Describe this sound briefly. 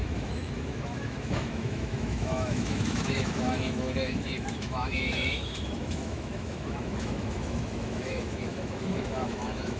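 Steady rumble of a passenger train running, heard from inside the coach through an open barred window, with passengers' voices in the background.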